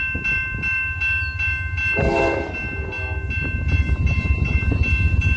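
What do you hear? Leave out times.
Amtrak P42DC diesel locomotive approaching at the head of a passenger train and sounding its horn.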